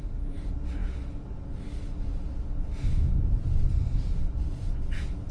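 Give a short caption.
A gagged woman gasping and breathing sharply through her nose.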